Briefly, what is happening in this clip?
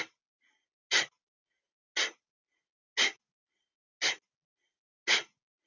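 Kapalabhati breathing: short, forceful exhales through the nose, each pushed out by pulling the abdomen back toward the spine.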